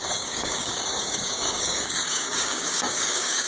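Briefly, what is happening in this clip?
Thin plastic shopping bag crinkling and rustling close up as it is untied, pulled open and rummaged through by hand, with frequent brief pauses.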